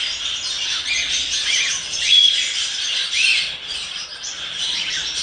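Many caged parrots in a breeding room chirping and squawking at once, the short calls overlapping into a constant chatter, with a few clearer chirps rising above it.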